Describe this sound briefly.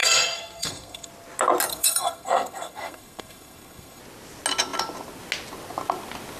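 Scattered metal clinks and knocks as a Ford Model A distributor housing and press tooling are moved about and set up on a steel press plate. Some clinks ring briefly.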